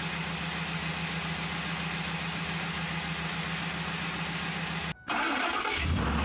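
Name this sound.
truck engine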